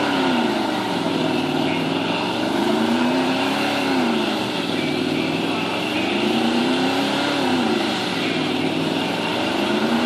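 Chevrolet Z71 pickup truck doing a long burnout: the engine is held at high revs, its pitch swelling and sagging about every four seconds, over the steady hiss and squeal of the spinning rear tyres.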